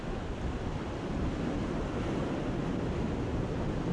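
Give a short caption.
Sea waves washing against a rocky shore, with wind on the microphone: a steady rushing noise with a low rumble.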